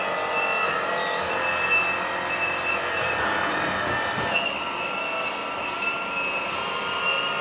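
Electric hydraulic pumps of 1/12-scale RC hydraulic excavators whining steadily under load as the booms, arms and buckets move, with higher tones coming and going.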